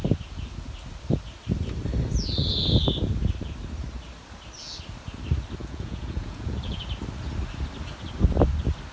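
Wind buffeting the microphone as a constant low rumble, with birds chirping. One bird gives a longer call falling in pitch near the start, followed by a few short chirps later.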